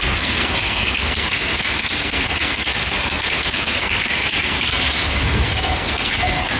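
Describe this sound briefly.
Heavy cyclone rain falling steadily on walls, roofs and ground: a dense, even hiss full of close drop patter.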